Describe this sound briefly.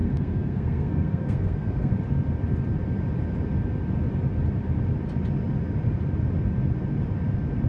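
Airbus A321 cabin noise heard from a window seat by the wing: the steady rumble of the jet engines and airflow, with a few steady high tones over it and occasional faint clicks.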